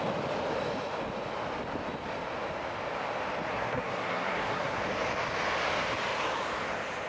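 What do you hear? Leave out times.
Boeing 747-400ER's four General Electric CF6 turbofans on landing approach, a loud, steady jet engine noise.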